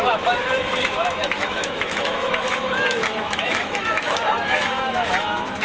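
A large crowd of diners talking and calling out over one another, a steady babble of many voices.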